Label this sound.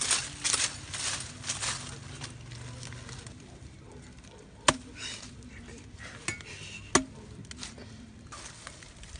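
leaf litter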